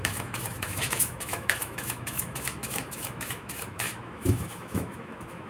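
Deck of tarot cards being shuffled by hand: a quick run of crisp card flicks for about four seconds, then two dull thumps.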